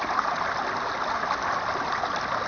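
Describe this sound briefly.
Small creek pouring over a low rock ledge into a shallow pool: a steady splashing and trickling of running water.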